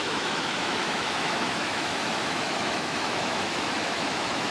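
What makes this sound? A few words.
waterfall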